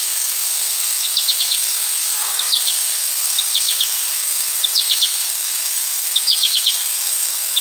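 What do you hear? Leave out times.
Insects chirping: a steady high-pitched drone with a fast, faint ticking.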